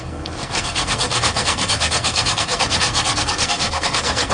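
Carbon brush being rubbed by hand against an abrasive disc in rapid, even back-and-forth strokes, a dry scratching about eight strokes a second after a brief pause at the start. The brush is being ground down a fraction at a time until it slides snugly into the angle grinder's brush holder.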